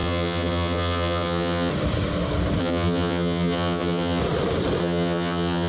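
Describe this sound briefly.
Kubota SVL97-2 compact track loader's diesel engine running steadily, its pitch wavering slightly.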